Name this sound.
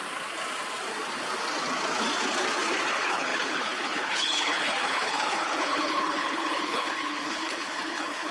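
vehicle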